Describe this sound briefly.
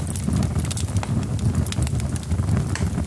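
Wood fire burning in a fireplace: a steady low rumble of flames with sharp crackles and pops at irregular intervals, a few of them louder than the rest.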